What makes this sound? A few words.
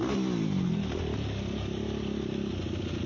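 ATV engine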